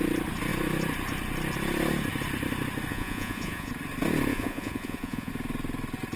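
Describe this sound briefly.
Dirt bike engine revving up and down as the bike is ridden along a trail, with a few sharp knocks and rattles from the ride.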